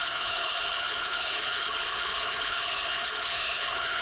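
Ridgid cordless angle grinder with a grinding pad running at full speed with a steady whine, dipping slightly in pitch twice near the end as it bears on the work. It is bevelling the flared, freshly cut end of a hydraulic hose.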